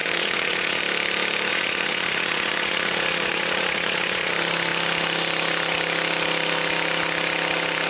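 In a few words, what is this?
tractor engine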